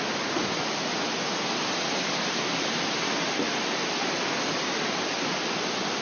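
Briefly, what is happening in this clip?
Wangi Falls rushing steadily: an even, hissing water noise, with a few light taps over it.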